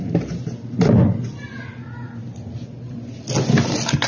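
A metal draw latch on a wooden case snaps shut with one sharp clack about a second in; near the end comes a brief rustling scrape of handling.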